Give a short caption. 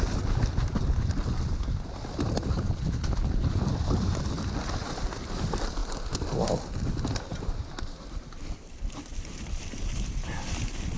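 Wind buffeting the microphone of a camera on a mountain bike riding fast down a muddy, leaf-covered trail, with tyre noise and frequent rattling knocks from the bike over the rough ground.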